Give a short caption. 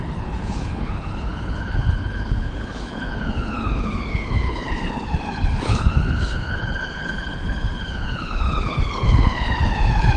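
Emergency vehicle siren wailing, its pitch sliding slowly up and down in long cycles over the low rumble of street traffic.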